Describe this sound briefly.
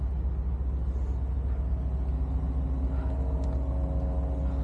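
Steady low rumble of vehicle and city traffic noise.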